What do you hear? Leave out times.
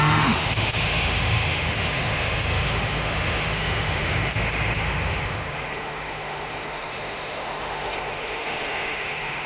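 Cows mooing a few times, faint and spaced apart.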